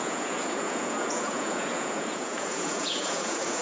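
A steady high-pitched insect trill, like crickets, holds over a constant wash of outdoor background noise. A single short chirp comes about three seconds in.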